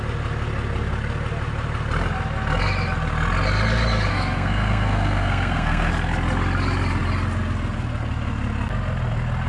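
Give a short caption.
Four-wheel drive's engine working under load at crawling speed, revving up and easing off over and over as it climbs over rocks.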